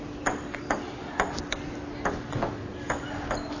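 Table tennis rally: a plastic ping-pong ball clicking back and forth off the paddles and the table, about ten sharp hits in quick, uneven succession starting about half a second in. A steady faint hum runs underneath.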